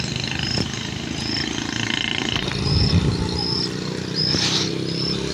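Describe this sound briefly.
Rustling of grass and handling noise.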